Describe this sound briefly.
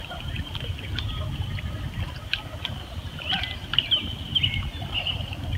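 Gentle river water lapping and trickling against shoreline rocks in small irregular splashes, over a steady low rumble, with faint high chirping throughout.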